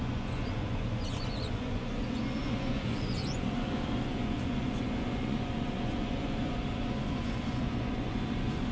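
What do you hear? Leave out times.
Farm machinery engines running steadily during maize harvesting, a deep continuous drone.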